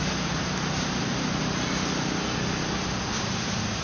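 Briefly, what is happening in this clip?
An insect keeps up one steady, unbroken high-pitched note over a low background rumble.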